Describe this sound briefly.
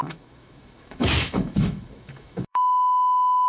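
Steady 1 kHz television test tone.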